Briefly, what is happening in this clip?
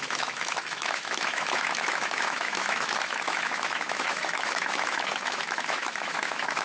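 Audience applauding.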